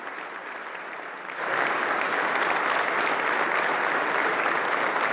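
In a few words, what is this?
applause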